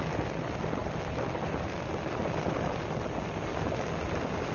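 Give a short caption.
Small motorboat under way on a river: the engine's steady drone mixed with water rushing along the hull, loud and unchanging throughout.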